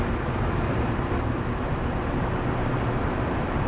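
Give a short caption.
Mazda MX-5 ND2 driving fast, heard at bumper level.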